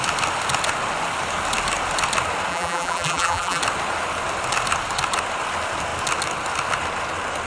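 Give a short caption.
HO-scale model passenger train running past close by.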